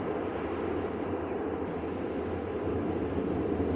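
Airbus A400M's four TP400 turboprop engines and propellers running as the aircraft rolls on the runway after landing: a steady droning roar with a strong low hum, growing slightly louder near the end.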